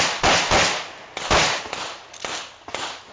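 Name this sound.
handgun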